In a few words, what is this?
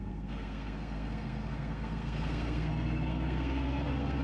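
bus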